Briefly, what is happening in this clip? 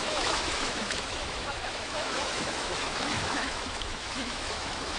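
Small lake waves lapping and washing against a rocky shoreline, a steady wash of water with a few sharper splashes.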